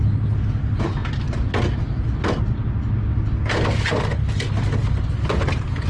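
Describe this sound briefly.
A 1973 GMC C2500's V8 idling steadily with the hood up. Over it, a cardboard parts box is handled close by, giving a series of sharp knocks and crinkles.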